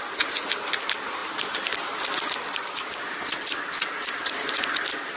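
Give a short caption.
Knife blade shaving a small piece of wood by hand.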